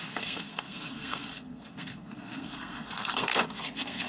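Pages of a handmade paper journal with fabric-ruffled edges being turned by hand, with soft paper rustling and a louder rustle of the page about three and a half seconds in.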